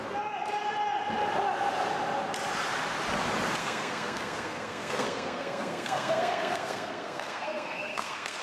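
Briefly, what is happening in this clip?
Ice hockey play on a rink: repeated sharp knocks of sticks, puck and boards at irregular intervals over the scrape and hiss of skates, with players' and spectators' shouts now and then.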